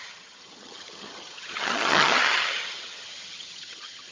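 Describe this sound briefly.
Small ocean waves washing onto the shore.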